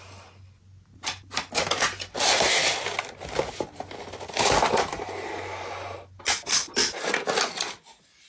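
Toy packaging being handled and opened by hand: a quick run of clicks, crinkles and rustles, with one sharp, louder snap about halfway through, cutting off suddenly near the end.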